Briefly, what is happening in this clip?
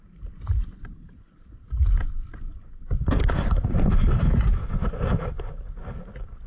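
Small waves lapping and slapping against the side of an inflatable stand-up paddleboard, with some wind on the microphone.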